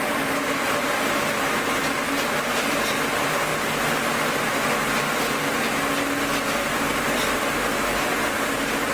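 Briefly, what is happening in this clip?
LMW LR60/AX ring spinning frames fitted with H-Fang compact spinning units, running in production: a steady mill drone with a few constant hum tones and no change in pace.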